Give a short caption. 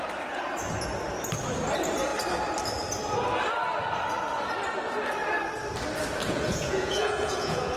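Futsal being played in an echoing sports hall: a ball kicked and bouncing off the hard court floor in repeated sharp knocks, with players' shouts throughout.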